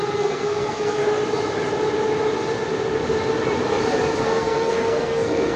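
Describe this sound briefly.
Soviet-built 81-71 metro train heard from inside the car.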